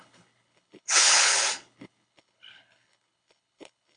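A man breathing out hard in one short hiss about a second in, with a quieter breath just before it and a fainter one near the end.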